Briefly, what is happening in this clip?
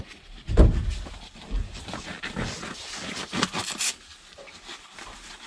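Handling noise of dive gear being put on: scattered knocks, clicks and rustling.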